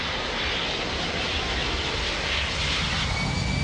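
C-17 Globemaster III's four Pratt & Whitney F117 turbofans on landing approach: a steady jet rumble, growing slightly louder, with a high turbine whine coming in about three seconds in as the aircraft nears the runway.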